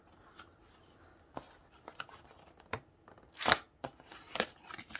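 Cardboard box being opened by hand: scattered taps and scrapes of fingers on the cardboard and its end flap, with one loud short rip of cardboard about three and a half seconds in.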